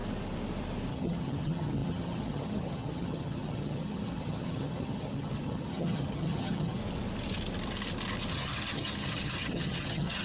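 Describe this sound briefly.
Heavy thunderstorm rain falling steadily, swelling into louder gusts of hiss several times as wind drives it, with scattered drops tapping close to the microphone.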